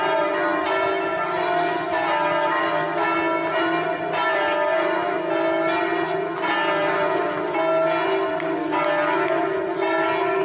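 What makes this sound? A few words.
church bell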